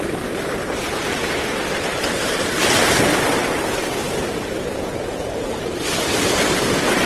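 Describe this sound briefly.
Wind and sea noise rushing over the microphone, swelling a few times.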